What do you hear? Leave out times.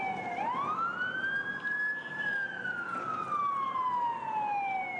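Fire engine siren wailing.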